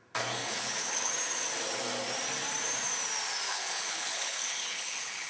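Biscuit (plate) joiner's electric motor switched on suddenly and running loud for about five seconds while cutting a biscuit slot into wood. Its pitch rises and falls twice, then sinks toward the end.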